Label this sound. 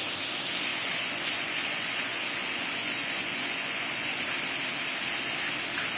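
running water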